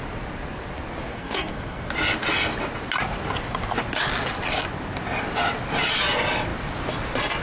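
A ring-pull food can being opened by hand: several sharp metallic clicks, the loudest about one and a half seconds in, and two short scraping tears as the lid is peeled back.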